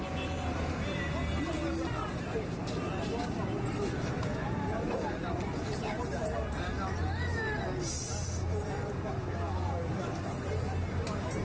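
Several people talking over one another in a continuous babble, with a low, steady rumble of road traffic underneath.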